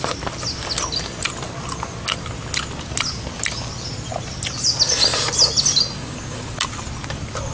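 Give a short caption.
A person eating grilled fish roe with open-mouthed chewing and lip smacking, with many sharp wet clicks throughout.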